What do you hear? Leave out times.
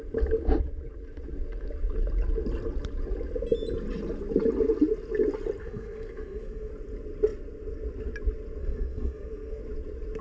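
Muffled underwater sound of a swimming pool as heard from a submerged camera: a steady hum and low gurgling water noise.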